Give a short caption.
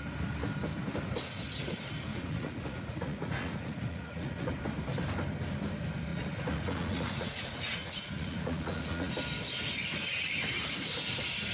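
Loaded freight wagons carrying shipping and tank containers rolling past at close range: a steady rumble of steel wheels with clicks over the rail joints, and a high wheel squeal that comes and goes.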